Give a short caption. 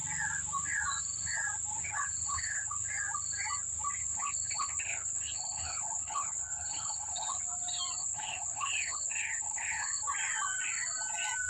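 White-breasted waterhen calling.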